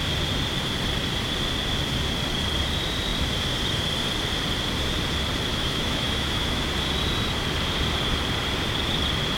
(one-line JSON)
{"title": "Turkey Cove Trail, Lost Bridge West State Recreation Area, Andrews, IN, USA - Night, wind in trees, Turkey Cove Trail, Lost Bridge West State Recreation Area", "date": "2020-10-17 19:45:00", "description": "Sounds heard on an evening hike, Turkey Cove Trail, Lost Bridge West State Recreation Area, Andrews, IN, USA. Part of an Indiana Arts in the Parks Soundscape workshop sponsored by the Indiana Arts Commission and the Indiana Department of Natural Resources.", "latitude": "40.77", "longitude": "-85.63", "altitude": "252", "timezone": "America/Indiana/Indianapolis"}